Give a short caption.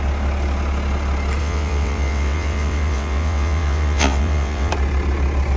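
Wheel loader's diesel engine running steadily with a low, pulsing rumble.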